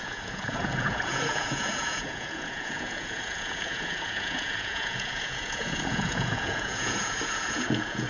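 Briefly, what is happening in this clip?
Underwater sound of a scuba diver breathing through a regulator.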